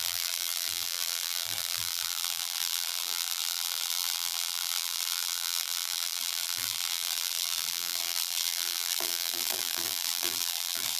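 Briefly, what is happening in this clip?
Ginger-garlic paste and chopped green chillies sizzling in hot oil in a non-stick pot, stirred with a wooden spoon.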